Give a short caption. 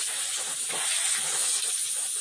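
Compressed air from an air compressor's duster nozzle, blowing a loud, steady hiss into the opened laptop to clear dust out of the fan and heat sink.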